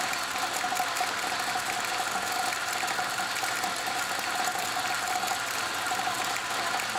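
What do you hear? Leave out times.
1927 South Bend 9-inch metal lathe running, driven by its 1/3 HP electric motor through the belt and pulleys: a steady mechanical clatter of spindle, belts and gears with a rapid flutter, unchanged throughout.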